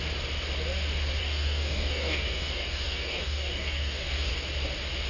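Wind buffeting the camera's microphone, a steady low rumble that swells a little near the end.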